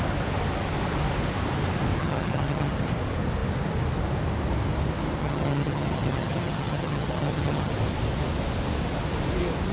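Water of a waterfall rushing steadily: a loud, even hiss with no breaks.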